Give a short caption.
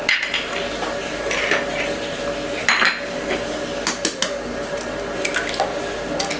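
Eggs cracked one after another against the rim of a mixing bowl.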